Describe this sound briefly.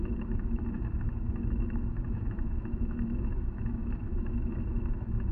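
Steady road noise of a moving bicycle heard from a handlebar-mounted camera: tyres rolling on asphalt and wind on the microphone.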